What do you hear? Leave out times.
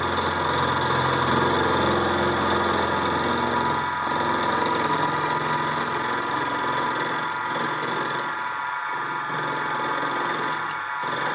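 Sieg mini mill running with a steady motor whine as an end mill cuts down a small metal crank boss.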